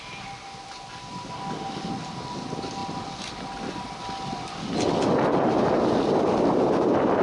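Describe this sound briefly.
A train running past out of sight.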